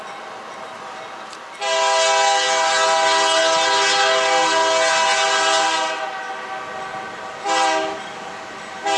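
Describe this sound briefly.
BNSF diesel locomotive's multi-chime air horn sounding four blasts: long, long, short, long, the grade-crossing signal, with echo off the surrounding hills after the first.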